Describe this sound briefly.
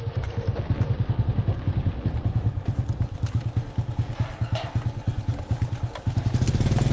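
Honda step-through motorcycle: a few knocks and clatter as it is handled.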